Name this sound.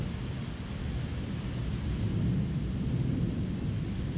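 thunder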